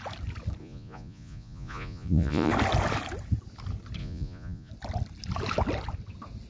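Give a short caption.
A hooked alligator gar thrashing and splashing at the surface beside the boat, in several bursts.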